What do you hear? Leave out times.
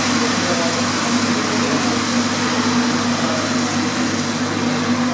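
Paris Metro MP73 rubber-tyred train running, heard from on board: a steady loud rumble and hiss with a constant low hum.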